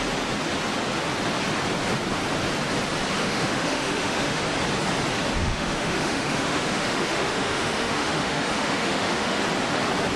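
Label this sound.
storm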